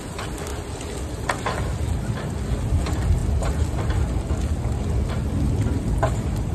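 Fried rice sizzling in a frying pan as it is stirred, with scattered irregular scrapes and taps of the spatula against the pan.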